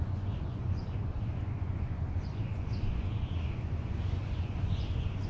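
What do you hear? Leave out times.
Outdoor field-recording ambience: a steady low rumble with small birds chirping again and again over it.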